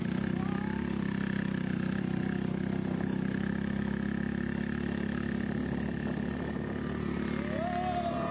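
Motorcycle engine running at a steady pace under way, heard from on the bike itself.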